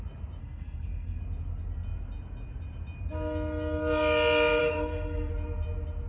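Diesel locomotive's multi-chime air horn sounding one long blast, a chord of several notes, starting about three seconds in and strongest in the middle, over a steady low rumble. Near the end the upper notes fade out while one note holds on.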